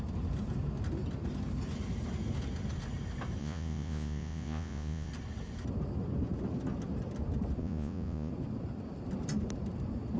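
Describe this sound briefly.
A narrow-gauge train hauled by a Saxon VII K steam locomotive, heard from an open car just behind it: a steady heavy rumble of the train under way, with wheels clicking over the rail joints now and then.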